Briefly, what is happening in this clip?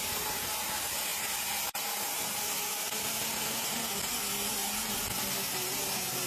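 Handheld power cutter running under load as it cuts through panel material: a steady motor whine under a loud, dense cutting hiss.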